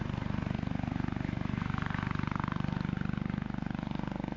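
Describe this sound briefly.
Helicopter rotor and engine sound.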